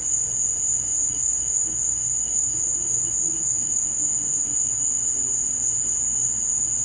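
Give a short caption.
A chorus of night insects trilling: one steady, high-pitched buzz that pulses in a quick, even rhythm.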